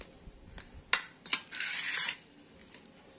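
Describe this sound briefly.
Knife cutting a soft semolina dhokla in a stainless steel plate: scattered light clicks and taps of the blade against the plate.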